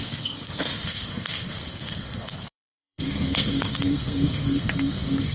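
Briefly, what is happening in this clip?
Wood fire crackling with scattered sharp pops over steady outdoor background.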